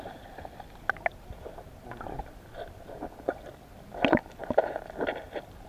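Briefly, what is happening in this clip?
Muffled underwater sound heard through an action camera's sealed waterproof case: a dull murmur of river water with scattered knocks and clicks.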